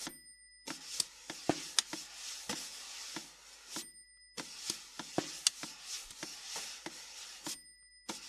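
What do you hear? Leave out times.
Prepared snare drum, with a sheet and a cup laid on its head, played with thin sticks: fast, light taps with a scratchy rustle.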